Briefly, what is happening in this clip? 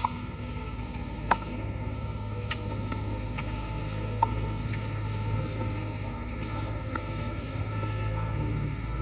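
Pickleball rally.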